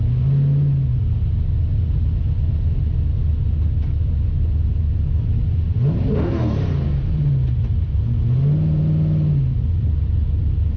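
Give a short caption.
Chevy S10's 400 small-block V8 with long-tube headers, heard from inside the cab while driving.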